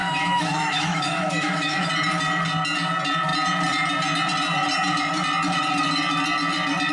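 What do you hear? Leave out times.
Many cowbells on a herd of cattle clanging together without a break, a dense overlapping jangle of many different pitches as the animals walk.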